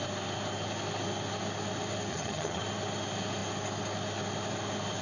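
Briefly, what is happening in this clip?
Truck-mounted borewell drilling rig's engine running hard and steadily while drilling.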